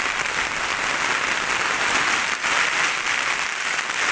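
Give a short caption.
Heavy tropical rain pouring steadily, a dense, even hiss of downpour on a wet street and the surroundings.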